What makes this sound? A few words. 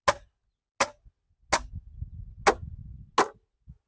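knocking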